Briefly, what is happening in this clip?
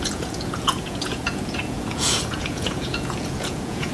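Close-miked chewing of spaghetti carbonara.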